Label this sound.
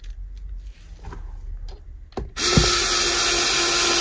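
electric screwdriver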